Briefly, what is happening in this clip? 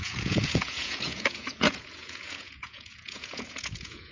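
Water sloshing, splashing and being poured off as squid are handled in a plastic bag over a plastic bucket, with the bag crinkling and rustling and small irregular clicks throughout.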